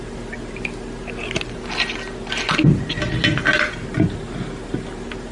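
Glass bottle of soy sauce handled and poured into a small stainless steel cup: a cluster of wet clicks and knocks with two dull thumps, between about two and four seconds in, and one more click near the end.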